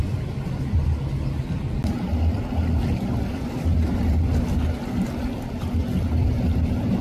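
Motor yacht running at speed under engine power, a low, uneven rumble with the wash of its bow wave in the water.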